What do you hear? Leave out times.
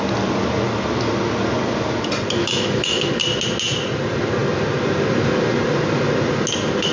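Kitchenware clinking against a measuring jug as mustard and salt go in for mayonnaise.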